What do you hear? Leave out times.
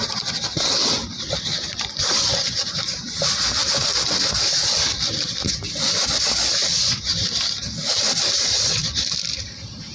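Dry cement powder rubbed and sifted by hand in a plastic bowl.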